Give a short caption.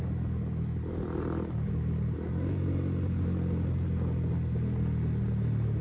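Bajaj Pulsar NS160's single-cylinder engine running through an aftermarket Akrapovic full-system exhaust while riding in traffic. The note is loud and rises and falls several times as the throttle opens and closes.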